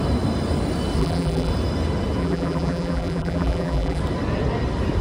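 Sydney light rail tram (Alstom Citadis) beside the listener, a steady low hum with faint high whining tones, over the general rumble of a busy city street.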